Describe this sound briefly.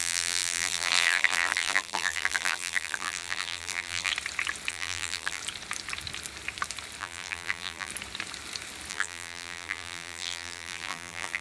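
Raw banana bajji, battered slices deep-frying in hot oil: a steady sizzle full of small pops and crackles.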